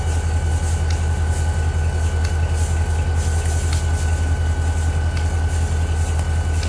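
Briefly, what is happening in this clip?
Diesel-electric locomotive idling steadily: a constant low engine hum with a thin, steady high tone over it.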